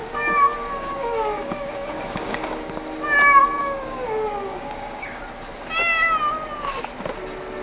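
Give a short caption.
Calico kitten meowing over and over, about four drawn-out meows, each falling in pitch: the calls of a kitten stuck on a roof and wanting to come down.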